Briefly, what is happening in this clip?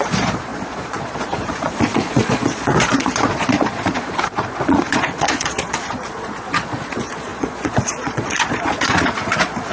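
Paws and claws of two dogs, a Basset Hound puppy among them, running on wooden decking: many quick, irregular clicks and taps.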